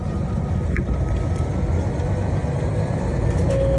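Diesel engine of a KiHa 40 railcar running with a steady low rumble. There is a brief click about a second in, and a steady humming tone comes in near the end as the sound gets a little louder.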